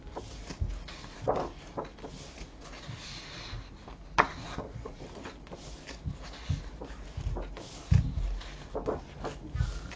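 Thick paper pages of a colouring book being turned by hand, one after another: short swishing rustles of paper with occasional soft low thumps as the book and pages are handled.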